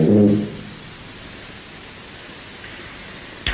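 A sousaphone holds its last low brass notes for under a second and then stops, leaving quiet room tone; a single short click comes near the end.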